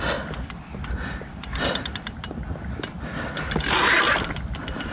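Spinning fishing reel clicking in quick runs while a large wels catfish is played on a bent rod, with a short rush of noise about four seconds in.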